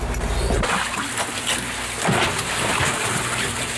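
A steady low hum for about the first second, which then cuts off. Splashing and trickling water follows on a fishing boat's deck, with a few sharp knocks.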